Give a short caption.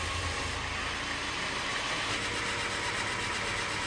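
Band sawmill cutting lengthwise through a teak log: the blade and its drive machinery run with a steady, unbroken mix of machine noise and sawing hiss.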